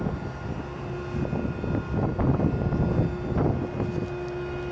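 Rescue boat davit's motor running with a steady hum and whine while it slews the suspended rescue boat, over irregular low rumbling.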